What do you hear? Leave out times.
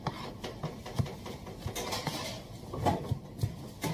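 Kitchen knife chopping bell peppers into strips on a plastic cutting board: a fast run of short knocks of the blade against the board, with slight pauses between bursts.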